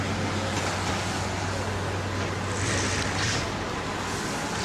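Parked fire engines running at idle, giving a steady rumble with a low hum that drops away about three and a half seconds in. A few short hisses come near that point.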